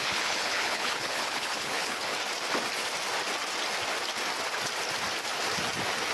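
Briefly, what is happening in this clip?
Heavy rain falling steadily.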